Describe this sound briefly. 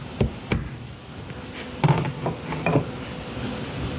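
Hammer striking a metal bird-caging tool to spread the strands of a clutch cable's inner wire into a birdcage for its soldered end fitting: irregular sharp metal-on-metal knocks.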